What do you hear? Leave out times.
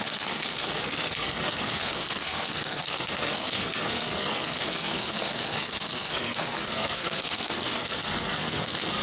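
Heavy rain falling steadily, a dense, even hiss of drops hitting surfaces, with no lulls.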